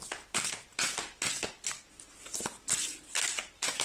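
A deck of oracle cards being shuffled by hand: a quick run of short, papery slaps and flicks, a few each second, with a short pause about halfway.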